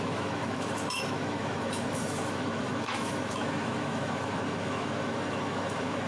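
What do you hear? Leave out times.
A steady low hum with a few scattered light metallic clinks and ticks.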